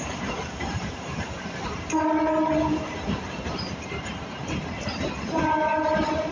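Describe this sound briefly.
Indian Railways passenger coaches running past on the track with a steady rumble.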